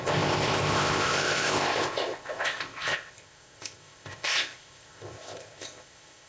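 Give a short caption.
Overlock (serger) machine stitching a ribbing strip onto a pocket edge in three runs.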